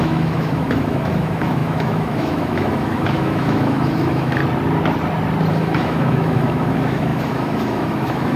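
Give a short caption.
Steady low mechanical hum.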